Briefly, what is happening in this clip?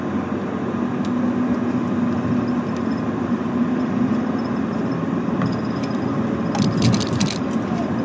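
Steady motor-vehicle engine and road noise.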